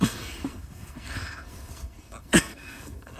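Rustling of clothing and bedding, with three sharp knocks as a handheld camera is moved and bumped around.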